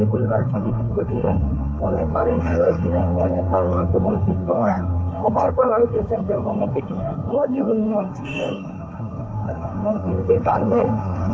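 A man speaking at length over a steady low rumble of passing vehicles.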